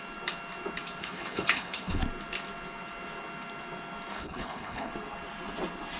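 Motor-driven bead roller running slowly through a 3D-printed 75:1 belt reduction, turned down on a VFD, as a sheet-metal panel feeds through its offset dies. It makes a steady electric motor whine with scattered light clicks and a low thump a little past one and a half seconds in.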